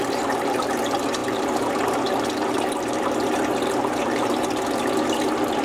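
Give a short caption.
Flush pump running with a steady hum as water from the return hose gushes and splashes into a plastic bucket, circulating descaler through a marine engine's raw-water cooling system.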